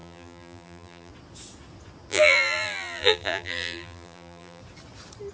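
Siberian husky letting out a short whining vocalization about two and a half seconds in, sliding down in pitch, followed by a couple of quick sharp yips.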